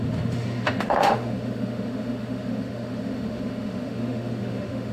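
A couple of sharp glass clinks about a second in, from a glass mixing bowl of marinade knocked by its spatula or set down on the counter. A steady low hum runs underneath.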